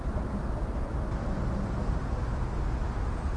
two trees, piramida - creaking with derby
creaking trees, moved by wind and accompanied with football derby sonic impression